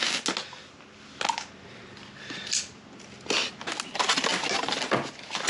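Stiff black cardboard box being opened by hand: scattered clicks, scrapes and rustles as its flaps are lifted and folded back, sparse at first and coming thicker in the second half.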